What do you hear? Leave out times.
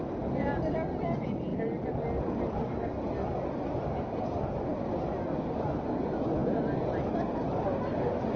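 Indistinct, low voices of people talking over a steady noisy rumble that holds an even level throughout.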